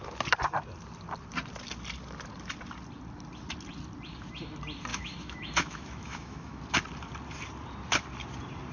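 Rubber boots stepping through soft mangrove mud: a sharp sucking pop about once a second as each boot pulls free, over low rustling. A few short high bird chirps come a little before the middle.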